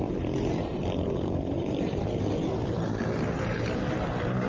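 Motorcycle engines running steadily as bikes race round a dirt oval track.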